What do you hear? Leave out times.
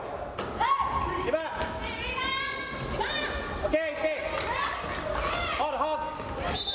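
Basketball bouncing on a hardwood gym floor during play, with players' and spectators' voices and shouts echoing through the gym.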